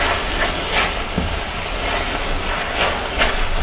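Spatula stirring chicken and onions in a nonstick wok: faint scraping with a few light taps over a soft frying hiss, growing busier and louder near the end.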